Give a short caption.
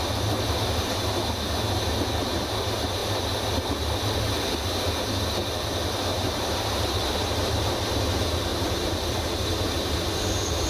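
Passenger train carriage rolling steadily along the track, with a continuous rumble of wheels on rail.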